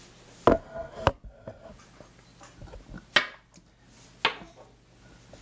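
Four sharp knocks and clicks, spaced out, of objects being handled on a wooden tabletop.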